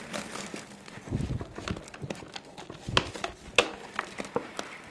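Soil and gravel backfill being poured into a box around a small metal culvert pipe and spread by hand: a soft hiss of falling soil with irregular clicks of stones landing, and two louder clicks a little after three and near four seconds in.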